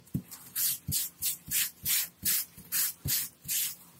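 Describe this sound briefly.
Fingertips and a folded tissue rubbing back and forth over the back of a kraft-paper card pressed onto an inked gelli plate, burnishing it to pick up the print.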